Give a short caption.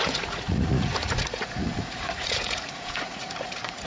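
Live crayfish clattering as they slide out of a plastic bucket into a steel stockpot of boiling water, many irregular clicks and rattles of hard shells against each other and the pot.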